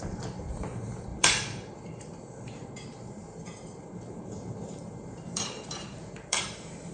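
Spoons and forks clinking against plates during a meal. There are a few small clicks, and three sharper clinks: the loudest about one and a half seconds in, two more about five and a half and six and a half seconds in.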